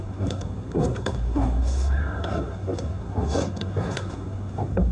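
Eating sounds: a metal spoon clinking and scraping in a ceramic bowl of vinegar dip, and cucumber slices being bitten and chewed, as scattered sharp clicks and crunches. A brief faint wavering high call comes about two seconds in.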